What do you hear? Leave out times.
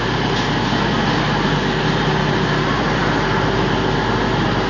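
CrossCountry Voyager diesel multiple unit with its underfloor diesel engines running steadily, a constant low hum.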